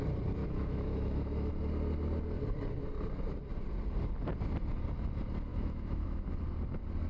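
Bajaj Avenger motorcycle's single-cylinder four-stroke engine running steadily while riding along a road, heard from the rider's seat.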